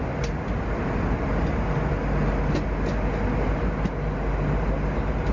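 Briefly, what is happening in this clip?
Steady cabin noise of an airliner in flight: a loud, even rush of engine and airflow with a deep rumble and a faint hum.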